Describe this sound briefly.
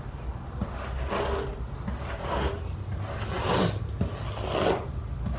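Bristles of a plastic detangling hairbrush pulled through long hair.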